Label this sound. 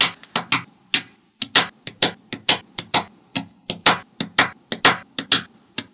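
magnetic balls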